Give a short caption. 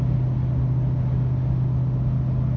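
Dodge Ram's 5.7L Hemi V8 through an LMC catback dual exhaust and long-tube headers, heard inside the cab while cruising at highway speed around 2000 rpm: a steady, loud exhaust drone.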